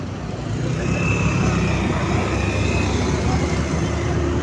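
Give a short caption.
Motorcycle riding through city traffic, heard from the pillion seat: a steady engine hum and road rumble, with a bus and cars moving close alongside.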